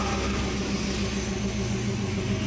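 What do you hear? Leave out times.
A motor running with a steady, even hum.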